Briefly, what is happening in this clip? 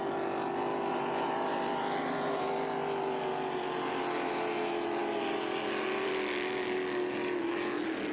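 Racing powerboat engine running flat out as the boat skims across the water.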